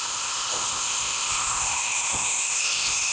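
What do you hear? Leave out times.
Compressed air hissing steadily out of the open drain valve at the bottom of a Chiaperini MC 7.6/24L air compressor's tank, blowing out the water and dirty sludge that had collected inside.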